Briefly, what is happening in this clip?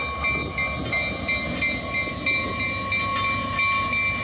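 EMD SD40 diesel-electric locomotive running as it moves past close by: a steady, loud low engine rumble with a steady high whine over it.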